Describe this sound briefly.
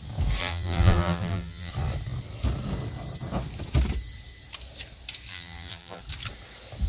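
Plastic dashboard trim being handled and pried loose: clicks, knocks and rattles.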